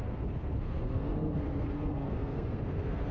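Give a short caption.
Can-Am Maverick X3 turbo side-by-side's three-cylinder engine under hard acceleration on a dirt track.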